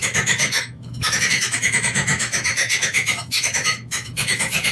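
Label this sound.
pry bar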